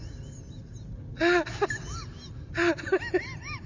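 A person's voice giving short rising-and-falling cries and exclamations without words, in two bursts about a second and a half and three seconds in.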